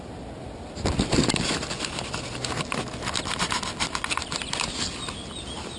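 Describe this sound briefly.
Irregular knocks and rustles of handling noise close to a body-worn camera, in three clusters, over a steady outdoor hiss.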